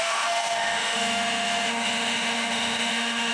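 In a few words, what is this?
drill bit sharpener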